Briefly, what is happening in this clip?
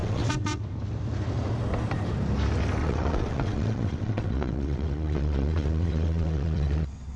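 Galloping Goose #5 rail bus approaching and passing on narrow-gauge track, its engine running steadily and growing louder as it nears. It gives short toots of its horn.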